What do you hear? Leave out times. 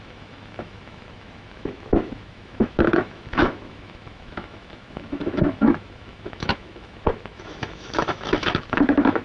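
Hurried handling noises at an open safe: scattered knocks and clicks.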